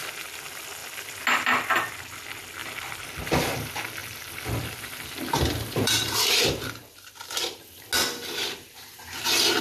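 Metal spatula stirring and scraping a chilli paste around a wok in irregular strokes, the paste sizzling as it fries. There is a sharp knock of the spatula against the pan about seven and a half seconds in.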